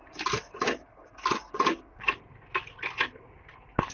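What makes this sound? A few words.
cattle drinking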